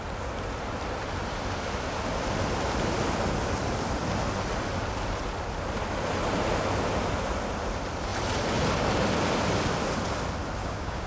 the waves, traffic sound
Sony PCM D50